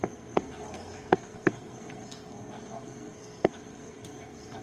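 A serving ladle clicking and clinking against the pressure cooker's pot and a plate as sauce is spooned out: several sharp taps in the first two seconds and one more a little later, over a steady faint high-pitched whine.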